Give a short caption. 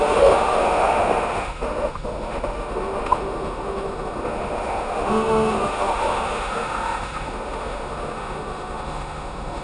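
Radio-controlled model boat's motor running on the water, its whine rising and falling in pitch as the throttle changes.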